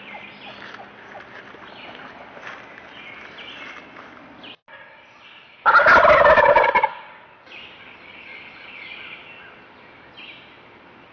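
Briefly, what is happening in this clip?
Wild turkeys calling.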